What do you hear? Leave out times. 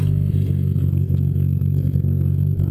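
Onboard sound of a Fiat 126-engined single-seater race car's two-cylinder engine.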